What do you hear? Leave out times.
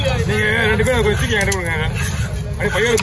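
Sharp knocks of a knife and cleaver striking a wooden chopping block as fish is cut, repeated irregularly, over a busy market's background of voices and a low traffic rumble.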